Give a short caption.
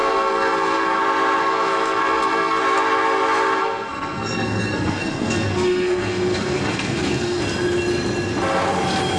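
EMD diesel locomotive's air horn heard from inside the cab.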